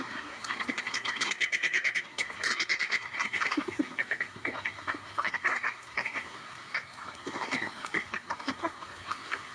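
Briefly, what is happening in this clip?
A flock of mallard ducks feeding on corn, quacking and chattering, with a steady patter of quick clicks from their bills pecking at the kernels on the wet ground.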